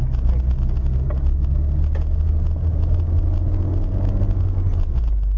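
A moving road vehicle running at speed: a steady low engine and road rumble with frequent small knocks and rattles.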